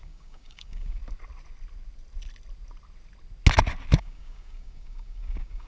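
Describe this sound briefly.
Wind rumbling on the microphone and water lapping around a plastic sit-on-top kayak.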